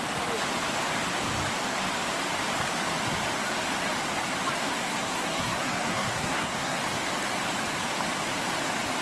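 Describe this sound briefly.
Water rushing over a low river weir: a steady, even roar of white water.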